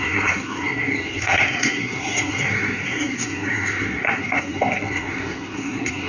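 A few faint soft clicks and rustles over quiet room tone: fingers pulling apart sliced onion pieces on a plastic chopping tray.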